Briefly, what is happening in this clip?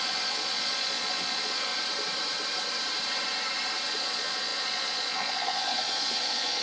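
Handheld hairdryer blowing hot air steadily over a diamond-painting canvas to smooth out its folds, a motor whine over the rush of air.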